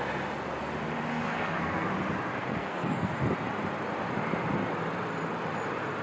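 Steady hum of city traffic with a low engine drone, and a cluster of short, dull thumps about two and a half to four and a half seconds in from distant fireworks bursting.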